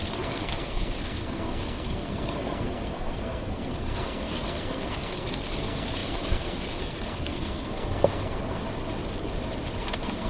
Ambit of the Monastery of St. Jilji
Wind in dry leaves in the bus in the middle of the ambit of the Monastery of Dominicans at Old Town.
Prague 5-Old Town, Czech Republic, 14 January 2011, 12:35